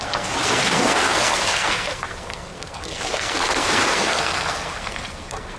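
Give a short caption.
Ocean surf.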